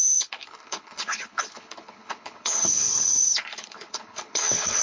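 Pneumatic air ratchet spinning bolts out of a UTV's skid plate in three short bursts of a high, steady whine, with small clicks between bursts.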